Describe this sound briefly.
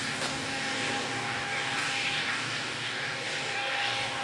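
Helper set of four EMD SD40-2 diesel locomotives, 16-cylinder 645 engines working hard as they shove a loaded coal train upgrade, their steady drone fading away as they pull off.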